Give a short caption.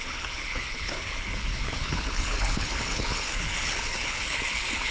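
Mountain bike rolling along a dirt singletrack: a steady low rumble of tyres and riding noise.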